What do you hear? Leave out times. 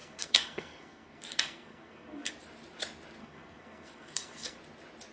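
A small plastic cosmetic item handled in the fingers: a handful of irregular sharp clicks and light rustling as it is turned over and fiddled with.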